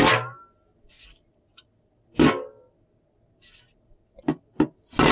Sound effects > Objects / House appliances
soda can full
Picking up and dropping a full soda can on a countertop multiple times.
aluminium, aluminum, can, drop, impact, liquid, metal, soda, thud